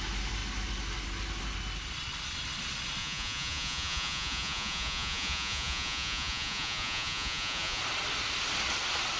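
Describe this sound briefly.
Train running on rails.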